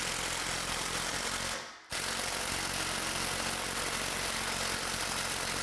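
Electric drill boring a 7/8-inch hole into wood: a few short bursts on the trigger, then a steady run under load, a brief stop about one and a half seconds in, and a second run.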